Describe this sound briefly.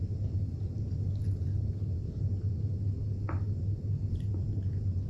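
Steady low hum with light handling sounds of a white chocolate Kit Kat bar on a wooden board.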